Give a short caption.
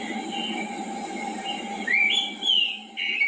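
Songbird singing in a mountain forest.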